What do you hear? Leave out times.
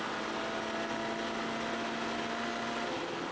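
Porsche Cayman race car's flat-six engine at high revs, heard from inside the cockpit. The engine note rises slowly through long pulls and dips a few times, over steady wind and road noise.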